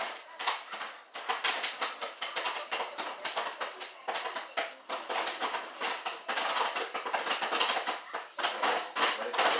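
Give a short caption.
Jiffy Pop popcorn kernels popping in the foil pan on the stove.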